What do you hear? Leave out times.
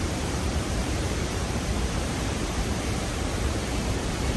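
The Rhine Falls pouring at high flow, heard up close: a loud, steady, unbroken rush of white water with a deep rumble underneath.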